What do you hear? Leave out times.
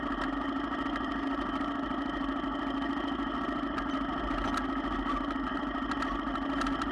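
ATV engine running steadily while the quad creeps over a rocky trail, with scattered knocks through it.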